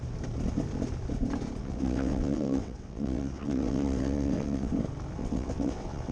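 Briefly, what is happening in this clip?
Off-road dirt bike engine revving up and falling off again and again as the throttle is worked, heard from the rider's helmet, with frequent knocks and rattles from the bike over rough ground.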